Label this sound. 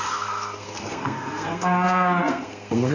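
cow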